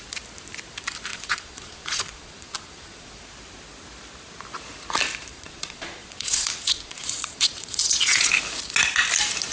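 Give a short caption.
Hands squishing and stretching slime in a glass dish: scattered sticky pops, clicks and crackles.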